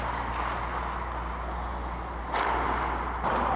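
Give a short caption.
Ice hockey rink sound: a steady low hum with a hiss of skates on ice, broken by several sharp clacks of sticks and puck.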